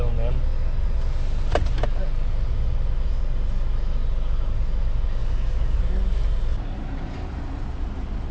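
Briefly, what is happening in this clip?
Car driving, heard from inside the cabin.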